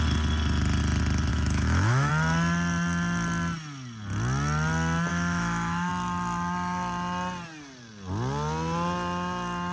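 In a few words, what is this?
brush cutter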